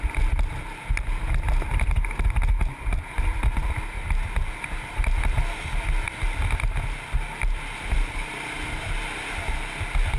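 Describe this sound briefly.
Honda CRF450X four-stroke single-cylinder dirt bike engine running at speed, heard through a helmet-mounted camera. Heavy wind buffeting on the microphone and knocks from the rough trail partly bury the engine.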